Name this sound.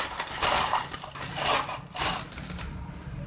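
plastic bag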